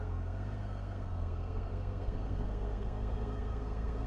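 Triumph Tiger 800 XRx's three-cylinder engine running under the rider at low road speed; its pitch rises a little in the first second, then holds steady.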